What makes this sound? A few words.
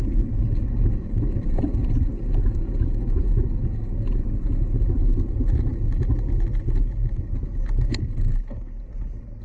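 rumble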